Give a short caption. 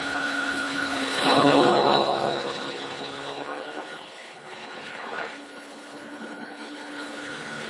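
Align T-Rex 550 DFC electric RC helicopter in flight: the steady whine of its motor and spinning rotors.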